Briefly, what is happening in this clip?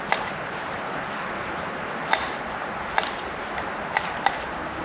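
A knife slicing mushrooms on a wooden chopping board.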